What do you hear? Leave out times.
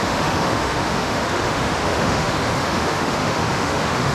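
Nantahala River rushing steadily over rocks and riffles, running high after rain.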